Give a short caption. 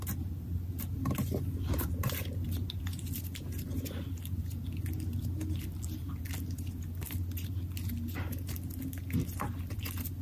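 Thick, fluffy frosting-texture slime with sprinkles being squished, poked and stretched by hand, giving irregular sticky clicks, pops and crackles.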